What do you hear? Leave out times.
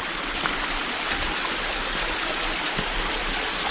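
Steady rush of a mountain stream running over rock, with a few faint knocks.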